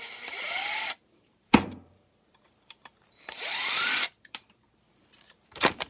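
Cordless drill-driver run in two short bursts to back out screws, its motor whine rising in pitch as it spins up each time. A sharp knock, the loudest sound, comes between the bursts, and another knock comes near the end.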